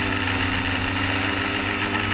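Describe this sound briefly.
Quadcopter's electric motors and propellers buzzing, close to the microphone, the pitch rising and falling several times as the throttle changes. A thin steady high tone runs underneath.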